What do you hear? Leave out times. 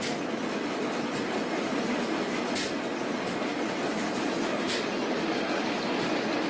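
Crossley Brothers horizontal stationary gas engine running with its flywheel turning.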